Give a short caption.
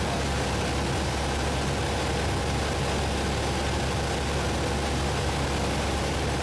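Light airplane's engine and propeller running steadily in cruise, heard inside the cabin as a constant drone with airflow hiss.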